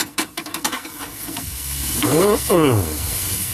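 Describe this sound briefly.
A few clatters as a frying pan of cubed raw steak goes onto the gas stove.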